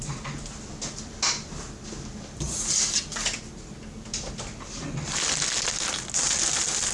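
Plastic packaging crinkling and rustling as a jersey is folded and slid between black bubble mailers and a clear poly bag, with a few sharp taps; the crinkling grows denser near the end.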